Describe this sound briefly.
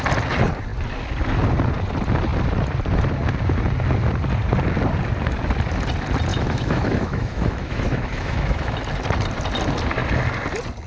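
Wind buffeting the microphone over the steady noise of a Specialized Kenevo mountain bike descending gravel and dirt trail: knobby tyres rolling on loose stones and the frame and drivetrain rattling.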